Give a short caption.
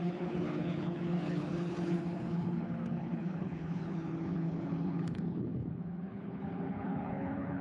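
Racing pickup trucks' engines running hard at speed, several at once, their pitch rising and falling as the trucks brake, change gear and accelerate past.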